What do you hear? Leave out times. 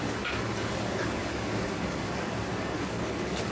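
Paratha deep-frying in a pan of hot oil: a steady sizzle.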